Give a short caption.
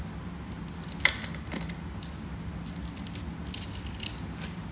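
Small neodymium magnet balls clicking and crackling as a cluster of them is squeezed and crushed together in the hand, close to the microphone. Quick flurries of sharp clicks come several times, over a faint steady low hum.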